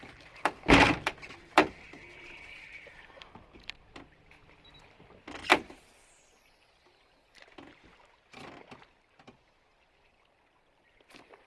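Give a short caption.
Topwater popping lure jerked across a river's surface: scattered sharp splashes, one or two at a time.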